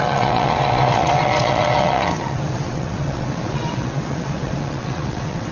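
Small electric citrus juicer's motor running steadily as an orange half is pressed onto its reamer cone, then stopping suddenly about two seconds in.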